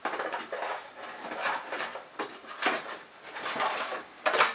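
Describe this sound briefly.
A small cardboard accessory box being worked loose and pulled out from inside a CM Storm Stryker computer case.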